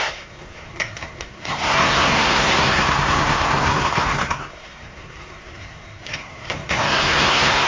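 A Briggs & Stratton single-cylinder engine with a shaved, high-compression head and no governor is spun over and fires. It runs loud and fast for about three seconds, dies away, then catches and runs again for about a second near the end: a cold start on a freshly rebuilt engine that won't yet keep running.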